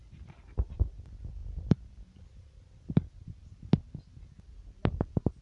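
Irregular soft thumps and sharp taps over a low rumble, with a quick cluster of taps near the end. This is handling noise from a phone being carried and turned around.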